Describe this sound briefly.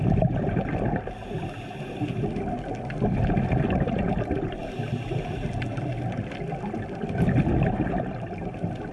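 Muffled underwater sound of a scuba diver's regulator breathing.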